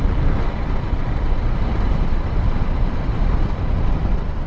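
KTM 390 Adventure motorcycle ridden at a steady pace over a loose gravel road: a steady rush of wind, tyre and single-cylinder engine noise.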